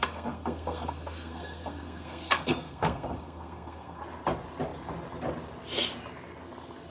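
A spatula knocking and scraping against a frying pan as beef strips, bell peppers and onions are stirred: scattered clicks and taps, with a short rustle of food about five and a half seconds in. A low steady hum underneath stops about halfway through.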